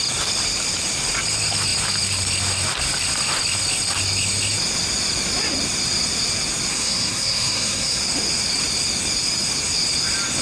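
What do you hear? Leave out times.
Night chorus of crickets and other insects, steady pulsing chirps at several pitches at once.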